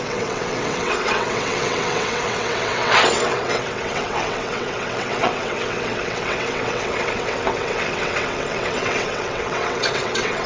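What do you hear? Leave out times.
Benchtop drill press motor running steadily, with a few sharp metallic clanks and knocks as steel angle bars are handled on its table.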